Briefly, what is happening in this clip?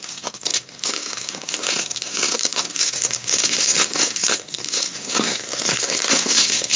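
Plastic shrink wrap crinkling and tearing as it is pulled off a Blu-ray case by hand, in irregular crackles.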